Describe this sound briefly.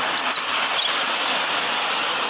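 Rain falling on a lake's surface in a steady patter-hiss.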